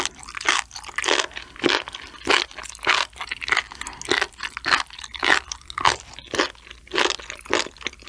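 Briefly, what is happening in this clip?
Close-miked chewing of raw sturgeon sashimi and its cartilage.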